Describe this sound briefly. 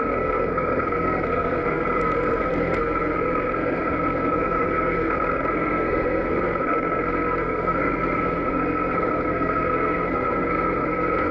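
Polaris Sportsman 570 Touring ATV's single-cylinder engine running at a steady cruising speed on a dirt road, its pitch holding constant with a steady high whine above the engine note.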